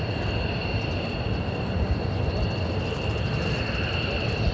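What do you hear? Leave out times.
Twin Pratt & Whitney F100 turbofans of a JASDF F-15J Eagle taxiing at low power: a steady high-pitched jet whine at two fixed pitches over a low rumble.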